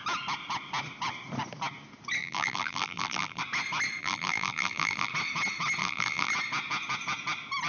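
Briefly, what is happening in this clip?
White-tailed eagles calling: a long, rapid series of repeated high calls.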